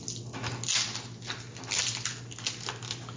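Foil booster-pack wrapper crinkling and being torn open, a run of irregular small crackles and clicks over a low steady hum.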